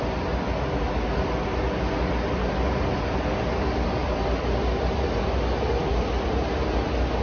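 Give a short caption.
Steady, unchanging drone of ship's engine-room machinery: a loud low rumble with a faint hum over it.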